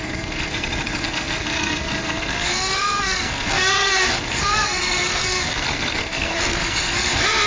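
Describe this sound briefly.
Micro quadcopter's motors and propellers whining steadily, picked up by its own onboard camera.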